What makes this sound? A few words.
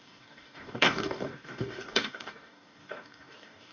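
rooster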